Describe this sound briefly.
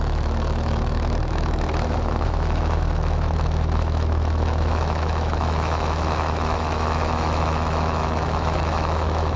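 Cessna 172's piston engine and propeller at takeoff power, a steady, loud drone heard from inside the cockpit through the takeoff roll and climb-out.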